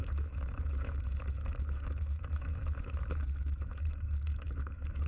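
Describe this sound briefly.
Steady wind rumble on the microphone of a camera riding on a moving mountain bike, with the tyres running over a dirt track.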